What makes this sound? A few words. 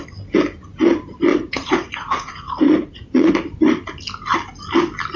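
ice chewing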